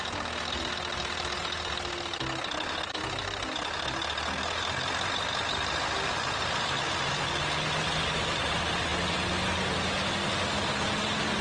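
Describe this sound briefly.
Truck engine sound running steadily.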